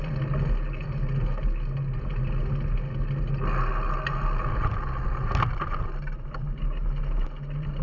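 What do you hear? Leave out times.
Steady wind buffeting on a bike-mounted action camera's microphone, with the rumble of a mountain bike's knobby tyres rolling over a sandy, bumpy dirt track and occasional knocks and rattles from the bike.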